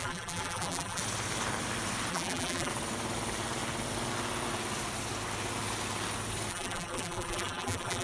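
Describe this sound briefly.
Military transport helicopter hovering close by and approaching to land: steady rotor and engine noise.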